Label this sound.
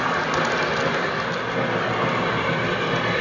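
model train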